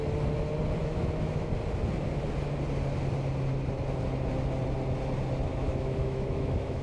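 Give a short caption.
Kawasaki GTR1400's 1352 cc inline-four engine heard from on board, running under light throttle through bends over steady wind and road noise.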